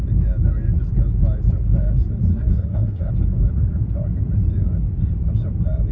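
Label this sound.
car interior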